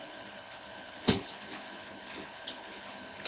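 Two sharp clicks about two seconds apart from eating at a table, such as forks or a sauce bottle knocking on plates, over a faint steady mains hum.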